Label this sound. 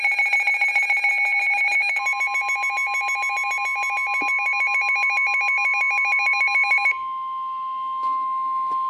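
weather radio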